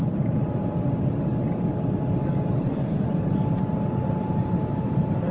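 Steady cabin noise inside the Shanghai Maglev train at speed: an even rushing rumble with a faint steady high tone running through it.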